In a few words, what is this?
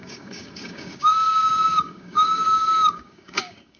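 whistle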